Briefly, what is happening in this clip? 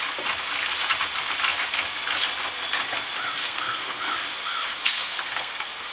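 Heil 5000 rear-loader garbage truck being loaded: trash cans clattering and knocking against the hopper.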